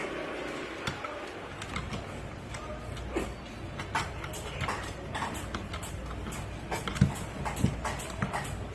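Pug puppy's claws clicking and scraping on a wooden ledge as it scrambles to climb out, an irregular run of sharp ticks and scratches that grows busier in the second half.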